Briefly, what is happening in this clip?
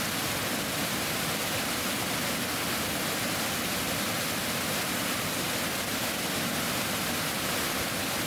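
Waterfall pouring over a rock ledge: a loud, steady rush of whitewater.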